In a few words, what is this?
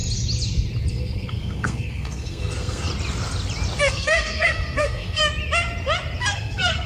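turkey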